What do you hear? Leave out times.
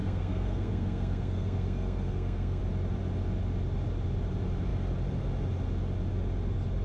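Cessna 172R's four-cylinder Lycoming engine and propeller droning steadily in cruise-to-approach flight, heard from inside the cabin.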